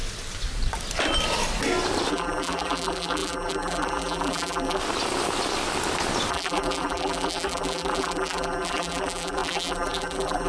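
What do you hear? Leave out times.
Food frying in hot oil.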